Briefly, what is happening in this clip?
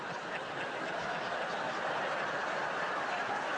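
Theatre audience laughing and applauding at a punchline.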